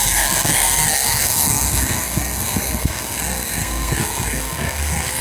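A spinning reel being cranked to wind in a bottom-fishing line, with fast, irregular ticking over a steady low rumble.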